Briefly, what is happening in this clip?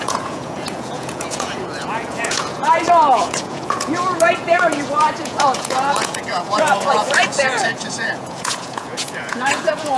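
Pickleball paddles striking a plastic pickleball.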